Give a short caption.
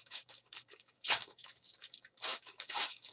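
Trading-card packaging being handled and opened by hand: quick rustling, scraping and crinkling of cardboard and plastic.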